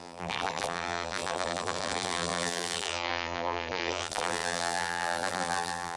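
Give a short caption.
Skateboard wheels rolling over rough concrete.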